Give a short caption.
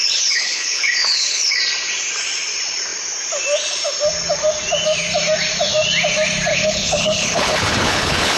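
Several birds calling over one another, among them a short call repeated in quick runs and a lower chirping series, over a steady insect drone.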